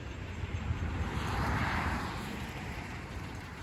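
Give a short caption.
A vehicle driving past on the road.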